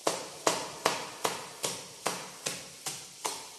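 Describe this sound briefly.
Chef's knife chopping green chillies on a plastic cutting board.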